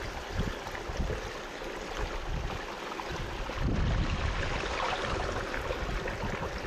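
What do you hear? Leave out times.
Water running steadily through a canal.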